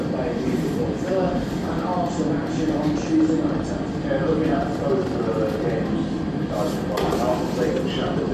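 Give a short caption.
Indistinct voices talking in the background.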